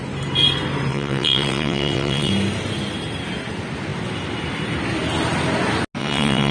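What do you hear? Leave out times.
Busy road traffic running steadily, with several short car-horn toots.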